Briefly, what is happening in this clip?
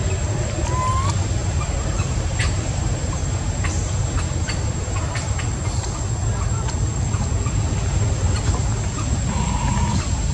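Outdoor forest ambience: a continuous high insect drone over a low rumble.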